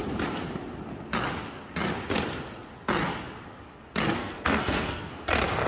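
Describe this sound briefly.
Fireworks display going off.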